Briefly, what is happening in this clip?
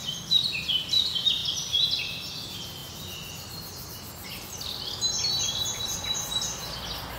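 Birds singing and chirping over a low, steady background noise.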